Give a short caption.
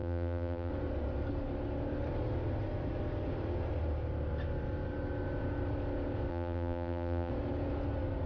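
Light aircraft's propeller engine heard from inside the cockpit through a landing on a grass strip.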